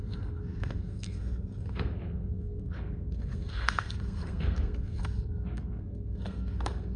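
A hardcover picture book being opened and its pages turned by hand: faint paper rustles and light taps, the strongest about halfway through.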